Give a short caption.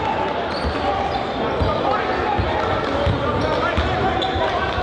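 Basketball dribbling on a hardwood gym floor under steady crowd chatter and shouting that echoes around the gym.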